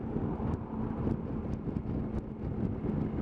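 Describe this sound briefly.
Motorcycle riding at road speed: a steady engine note under a constant rush of wind on the helmet-mounted microphone.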